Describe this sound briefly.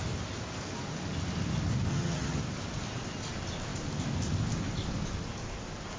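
Steady rain falling.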